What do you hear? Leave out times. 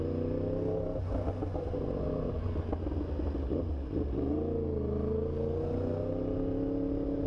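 2023 Yamaha R1's crossplane inline-four engine on the move.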